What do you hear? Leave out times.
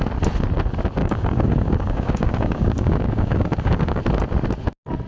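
Wind buffeting the microphone at the open door of a moving train, over the rumble and quick clatter of the coach's wheels on the track.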